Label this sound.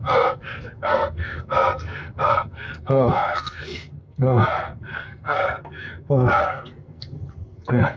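panting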